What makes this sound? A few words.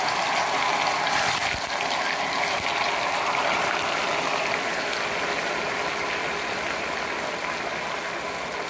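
frying oil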